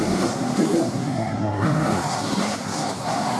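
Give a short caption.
Rock bouncer's engine revving hard and unevenly, its pitch rising and falling again and again as it climbs a steep dirt hill.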